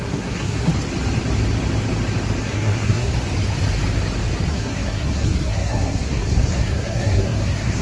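Steady low rumble of a vehicle's engine and tyres heard from inside the cabin as it drives slowly.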